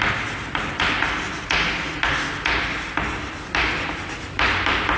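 Chalk writing on a blackboard: a string of sharp, irregular chalk taps, two or three a second, each trailing off in a short scratch as the letters are formed.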